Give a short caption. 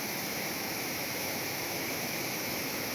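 Water spilling over the brim of an overfull iron canal and falling in a wide sheet into the river below: a steady rushing splash.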